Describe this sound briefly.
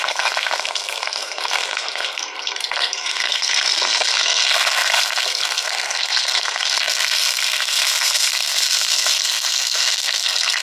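Oil sizzling and crackling in a shallow pan as banana-leaf parcels of chicken geeli dosa fry over a wood fire: a steady, dense crackle full of small pops.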